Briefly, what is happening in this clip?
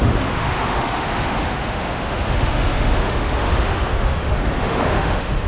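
Ocean surf washing onto the beach.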